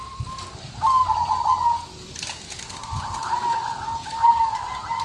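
Caged zebra doves (perkutut) cooing. One rippling phrase of quick notes at a steady pitch comes about a second in, and a longer phrase starts about three seconds in.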